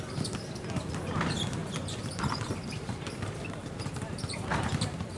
福和運動公園, Yonghe Dist., New Taipei City - Basketball court
Basketball court, Traffic Noise
Zoom H4n
Yonghe District, 福和橋機車專用道, 20 May 2011, 20:57